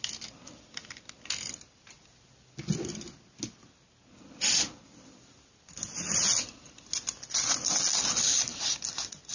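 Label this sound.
foil wrapper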